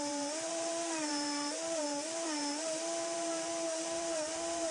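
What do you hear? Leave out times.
Small RC helicopter's electric drive train, a Walkera V120D02, spinning the tail rotor under test with a steady whine and high hiss. The pitch dips and wobbles again and again as the speed changes.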